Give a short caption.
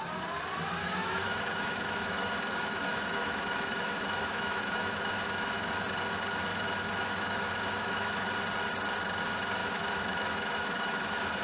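Metal lathe with a four-jaw chuck starting up.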